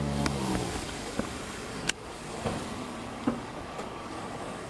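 A crane's engine is held at high revs while it hoists a wooden river boat, then drops back about half a second in. A few sharp knocks follow, spaced about a second apart.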